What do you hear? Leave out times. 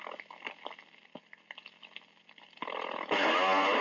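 Old police radio dictabelt recording played back at half speed.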